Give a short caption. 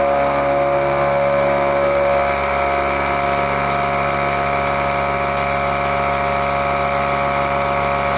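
Seco 335.25 disc milling cutter, 125 mm across with indexable inserts, cutting C45 steel by circular interpolation.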